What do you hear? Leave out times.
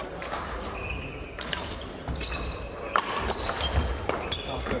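Badminton play in a large, echoing sports hall: repeated sharp racket strikes on shuttlecocks and footfalls on the hall floor, over indistinct background voices.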